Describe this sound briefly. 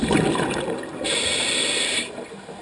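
Scuba diver breathing through a regulator underwater.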